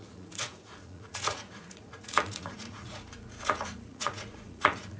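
Knife chopping fresh coriander on a wooden cutting board: a series of separate, sharp chops at an uneven pace, roughly one every half second to a second.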